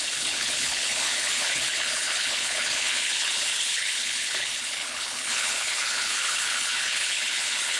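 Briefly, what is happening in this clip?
Flour-coated pork chops sizzling steadily as they shallow-fry in hot vegetable oil in a wok.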